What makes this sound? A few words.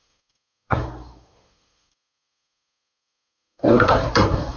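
welding torch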